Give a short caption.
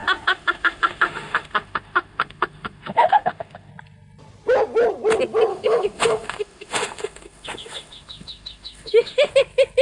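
Hen-like clucking and cackling in quick runs of pulses.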